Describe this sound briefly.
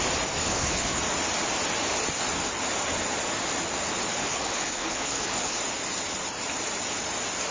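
Heavy nor'wester rain pouring steadily onto corrugated tin roofs.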